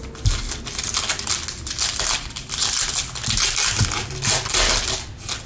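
Gold foil wrapper of a Panini Gold Standard football card pack being torn open and crinkled by hand: a run of sharp crackles and rips that dies down about five seconds in.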